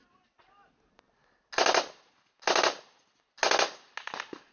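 Three short bursts of machine-gun fire close by, each of a few rounds, about a second apart. Quieter scattered single shots follow near the end.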